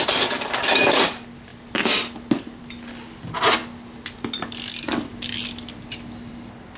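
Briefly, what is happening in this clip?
Scattered metallic clinks and rattles of a steel stud, nut and small hand tools being handled and set down on a metal-topped workbench.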